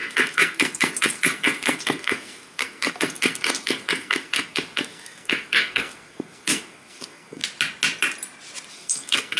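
Rapid light taps of a small hammer on the edge of a stone biface, about five a second in runs of a few seconds with short pauses. This is flintknapping: small flakes are being chipped off to raise the edge and set up striking platforms.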